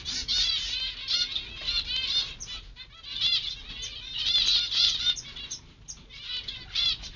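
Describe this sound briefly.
Zebra finches chirping.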